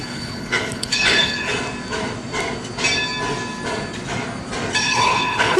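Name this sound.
steam locomotive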